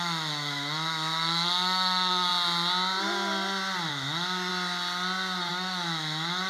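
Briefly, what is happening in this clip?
Stihl MS 291 two-stroke chainsaw running at high revs while cutting into a pine trunk, its engine pitch dipping and recovering again and again as the chain loads up in the cut.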